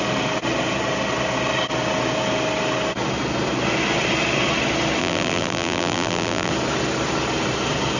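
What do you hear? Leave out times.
Belt grinder running with a steel axe head held against the belt: a loud, steady grinding hiss with a steady whine, as the head is tidied and the edge sharpened.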